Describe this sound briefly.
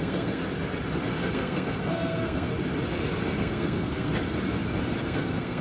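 San Francisco cable car rolling along its track, a loud steady rumble and rattle of the wheels on the rails and the cable running in the slot beneath the street.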